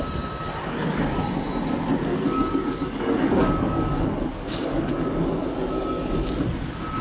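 A small excavator's diesel engine running steadily, with its warning beeper sounding a regular series of short beeps as the machine moves. A few sharp knocks and clunks from the cab come in over it.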